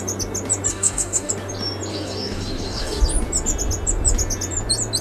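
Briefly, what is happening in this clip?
Male Eurasian blackcap singing: two quick, warbling phrases of high, varied notes.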